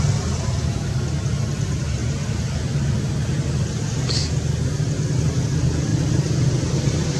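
Steady low engine hum, like a motor idling nearby, with one brief high squeak about four seconds in.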